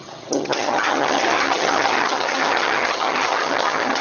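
Audience applauding, the clapping starting about half a second in and holding steady.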